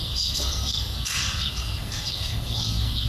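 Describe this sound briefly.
Birds chirping faintly and continuously, many short high chirps coming thick and fast, over a faint low hum.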